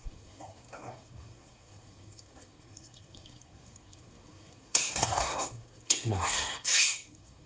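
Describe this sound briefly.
Cooked spaghetti going into a frying pan of hot tomato sauce, sizzling and rustling in three short bursts.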